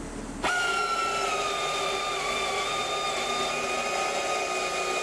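A handheld power tool starts up about half a second in and runs steadily with a high whine, its pitch settling slightly lower soon after starting.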